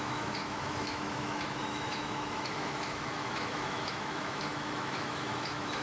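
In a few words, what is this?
factory machinery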